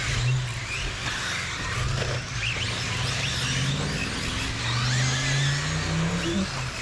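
1/8-scale electric RC buggies racing on dirt: brushless motor whines rising and falling as the cars accelerate and brake, over tyre and gravel noise. A low hum climbs steadily in pitch in the second half.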